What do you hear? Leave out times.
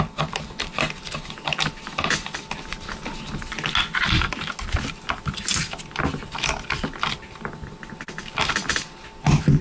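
Lock screws of an 1878 trapdoor Springfield rifle being handled and threaded in by hand: irregular small metallic clicks and taps against the wooden stock and lock.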